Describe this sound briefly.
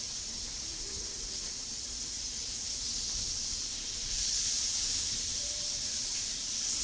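Butter and lemon juice sizzling in a hot frying pan with capers and garlic, a steady frying hiss as the piccata pan sauce cooks.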